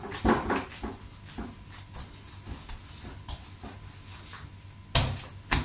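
Irregular soft scuffing and knocking as dough is rolled and handled by hand on a marble counter, with one sharp, loud knock about five seconds in.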